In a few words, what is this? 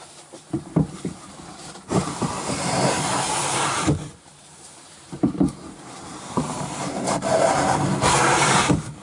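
hand plane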